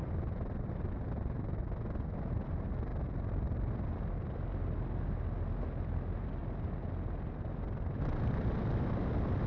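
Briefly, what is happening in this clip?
Radio-controlled P-51 Mustang model's engine and propeller running at low throttle as the plane taxis, heard from a camera mounted on the plane with heavy wind rumble.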